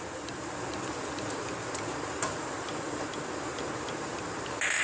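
Cooking oil heating in a frying pan on the stove: a steady low hiss with faint, scattered ticking. A brief, louder noisy burst comes about five seconds in.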